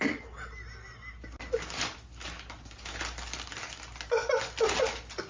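Crinkly plastic snack bag rustling and crackling as a cat with its head stuck inside it moves about. A person laughs briefly in quick pulses late on, the loudest sound here.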